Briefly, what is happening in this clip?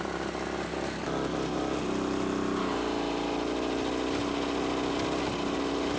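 A 3/4 hp electric motor belt-cranks the starting (pony) engine of a 1942 Caterpillar D2 crawler.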